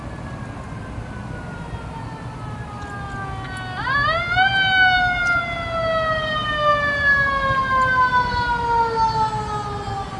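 Emergency vehicle siren wailing: a falling tone fades at first, then about four seconds in it climbs sharply and falls slowly over the next several seconds. Low traffic rumble underneath.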